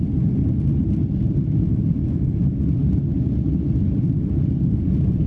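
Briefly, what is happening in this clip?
Boeing 767-300ER's jet engines and the rolling rumble of the airliner on the runway, heard from inside the passenger cabin. It is a steady, loud, low noise with no clear rise or fall.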